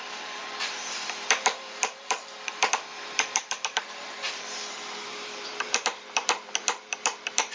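A wooden mallet striking a chisel handle, chopping into hardwood: quick runs of sharp knocks, several a second, with a short break about four and a half seconds in.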